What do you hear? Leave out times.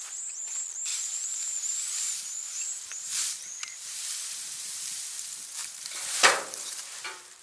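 Rural outdoor ambience.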